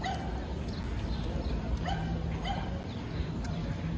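A dog yipping in short, high calls, about five times, over steady street background noise.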